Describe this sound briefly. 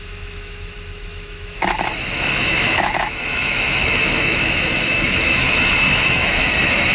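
Steady low rumble of an aircraft in flight with sharp clicks.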